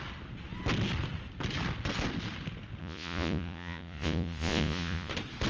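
Ragged gunfire from a staged battle: about a dozen gunshots in uneven succession, roughly two a second, with a few short whooping cries among them.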